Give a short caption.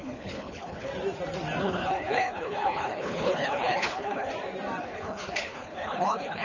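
Chatter of many diners talking at once in a crowded restaurant hall, with a few short sharp clicks.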